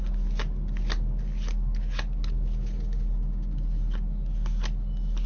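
A tarot deck being shuffled by hand, the cards slipping and snapping against each other in irregular clicks, over a steady low hum.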